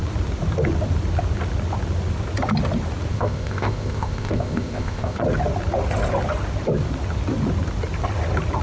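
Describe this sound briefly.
Low rumble of wind on the microphone and water lapping against a small boat's hull, with scattered light knocks and clicks while a fish is played and reeled in on a spinning rod.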